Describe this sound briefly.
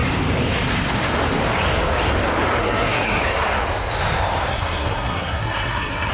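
McDonnell Douglas F-15 Eagle jets on landing approach with gear down, their twin turbofans at approach power: loud rushing jet noise with a high whine that falls in pitch as each aircraft passes.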